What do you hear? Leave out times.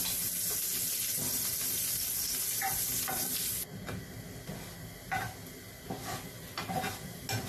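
Bread sizzling in butter in a hot non-stick frying pan.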